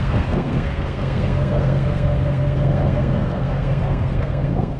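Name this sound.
engine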